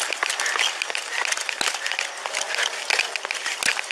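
Police body-worn camera jostling on a running officer: clothing and gear rubbing and rattling against the microphone, with running footsteps and a few sharp knocks, the loudest near the end.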